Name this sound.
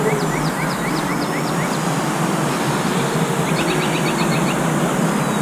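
bird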